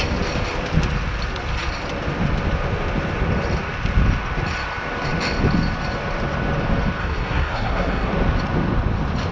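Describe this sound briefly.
Steady mechanical drone of a New Holland T4.100 tractor pulling a five-shank chisel plow, mixed with wind buffeting the microphone.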